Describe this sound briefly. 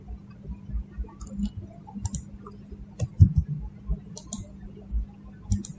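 Computer mouse buttons clicking, single clicks and quick pairs at irregular intervals, over a faint steady low hum.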